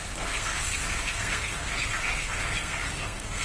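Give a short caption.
A wooden spoon stirring and scraping round a non-stick kadai of bubbling thin coconut milk, ghee and sugar, with a simmering sizzle, while the sugar dissolves.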